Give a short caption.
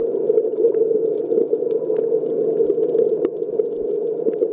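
Underwater ambience heard through a waterproof compact camera's sealed housing on a shallow rocky sea floor: a steady, muffled wash of moving water. Scattered faint clicks and crackles run through it.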